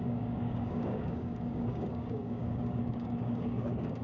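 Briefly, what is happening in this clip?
Electric limited express train running at speed, heard from inside the passenger car: a steady rumble of wheels on rail with an even hum that holds unchanged throughout.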